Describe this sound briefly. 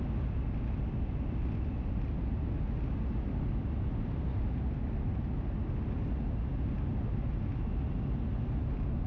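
Steady loud rumble of an N700S Shinkansen heard inside the passenger car, running at speed through a tunnel.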